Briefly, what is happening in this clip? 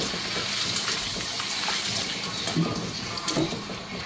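Tomato paste and onions sizzling in hot oil in a large metal pot while a spatula stirs and scrapes through them, with a few short knocks of the spatula against the pot.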